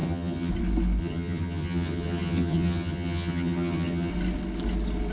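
A motor vehicle's engine running steadily: a constant low hum over a deep rumble.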